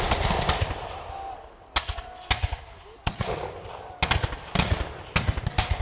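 Black-powder muskets firing: a heavy volley at the start that rings on for a second or so, then about ten scattered single shots at irregular intervals.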